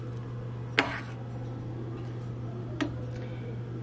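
A metal spoon clinks twice against the side of a stainless steel pot while stirring thick beans, once about a second in and again about three seconds in, over a steady low hum.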